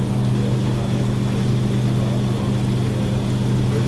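Steady low hum with a hiss of moving water over it, typical of marine aquarium pumps and filtration running.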